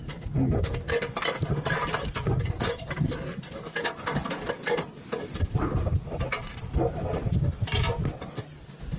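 Climbing a metal extension ladder leaned against a tree: irregular clicks, knocks and rattles of boots and hands on the rungs and of the climber's gear.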